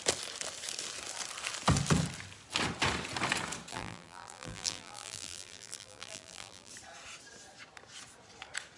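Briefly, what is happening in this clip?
Plastic shrink wrap on a small boxed card deck being picked at, torn and peeled off, crinkling and tearing in fits and starts.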